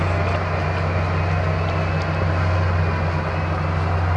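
Steady low mechanical hum, like a motor running, holding an even pitch and level.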